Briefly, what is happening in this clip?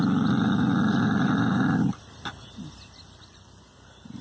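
A dog growling at its own reflection in a mirror.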